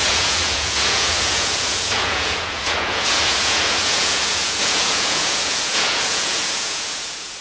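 Loud steady rushing noise with brief dips in its hiss, fading away over the last couple of seconds. Near the end a steady pure tone with a faint higher overtone starts abruptly.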